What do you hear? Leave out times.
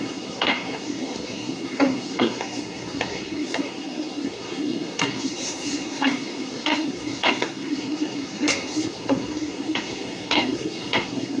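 Scattered sharp clicks and knocks of a wooden rolling pin and kitchen utensils against a wooden rolling board as roti dough is rolled out.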